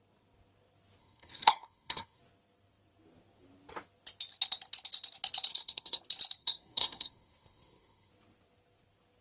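A glass jar's screw lid twisted off with a couple of sharp clicks, then a knock and a quick run of metal-on-glass clinks and scrapes as a teaspoon scoops apricot jam out of the jar.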